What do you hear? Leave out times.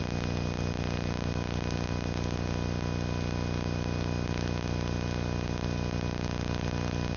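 Steady electrical hum with many overtones under a constant hiss, broken by scattered crackling clicks. No game sounds can be heard.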